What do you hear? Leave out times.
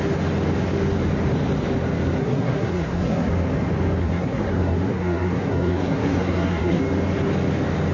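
Terex Fuchs MHL 350 material handler running hard with its Kinshofer drum cutter grinding salt off a tunnel face: a loud, steady mechanical grind over a deep machine hum.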